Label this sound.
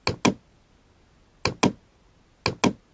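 computer mouse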